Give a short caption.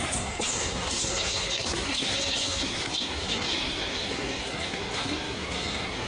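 Footsteps on a dry, leaf-littered dirt path in a beech wood, soft crunching and crackling, over a faint outdoor hiss.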